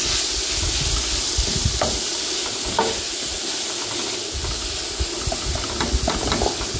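Shredded zucchini and onion sizzling in olive oil in a frying pan while being stirred with a wooden spatula: a steady frying hiss with the scrape of the spatula through the vegetables and a few light taps against the pan in the middle.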